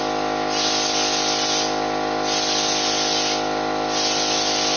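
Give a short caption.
Spray gun spraying bedliner.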